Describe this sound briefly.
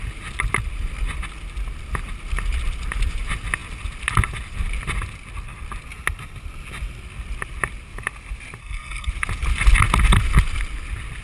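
Mountain bike descending a dry dirt trail: a steady rumble of wind buffeting the camera microphone, with frequent clicks and rattles from the bike over the bumps.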